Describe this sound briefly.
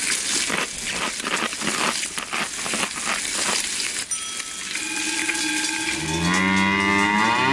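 A cow mooing: one long, wavering moo.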